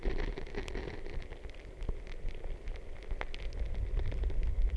Vyžuonos, Lithuania, melting snow
a pair of contact mics in the last snow melting on spring's sun
27 February 2019, ~16:00